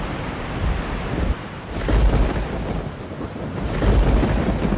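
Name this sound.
thunderstorm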